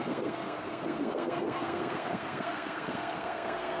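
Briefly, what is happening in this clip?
Small passenger ferry's engine running with a steady hum as it manoeuvres alongside.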